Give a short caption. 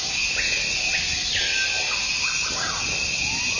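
Forest ambience.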